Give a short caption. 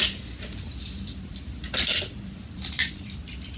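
Hot Wheels die-cast toy cars clicking and rattling against each other and a plastic toy parking garage as they are handled and set into its levels, in irregular scattered clicks.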